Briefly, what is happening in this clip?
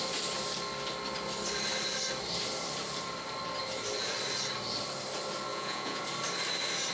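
ADAST Romayor 314 sheet-fed offset press running at production speed, its feeder, grippers and rollers making a steady mechanical run with a regular repeating clatter as sheets pass through.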